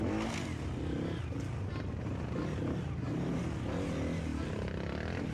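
Dirt bike engine running at low revs, its pitch wavering up and down with small throttle changes, as the bike creeps over rocks.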